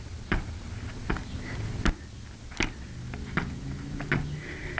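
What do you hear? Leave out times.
Camera handling noise.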